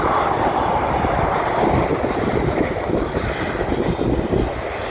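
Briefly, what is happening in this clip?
Boeing 737-800 CFM56-7B turbofan engines at takeoff power during the takeoff roll: a steady, loud jet rush that swells and eases slightly.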